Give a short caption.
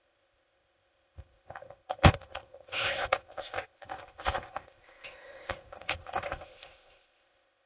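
Cardstock being slid and lined up on a paper trimmer: paper rustling and scraping against the trimmer's board and clear cutting arm, with sharp plastic clicks. A brief burst, a pause.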